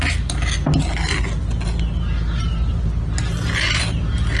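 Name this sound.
knife chopping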